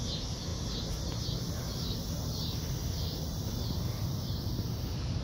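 Insects buzzing in a high, pulsing rhythm, about two pulses a second, fading out near the end.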